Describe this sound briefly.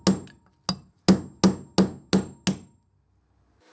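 Hammer tapping a steel chisel against the old inner steering-head bearing race on the lower steering stem to work it off.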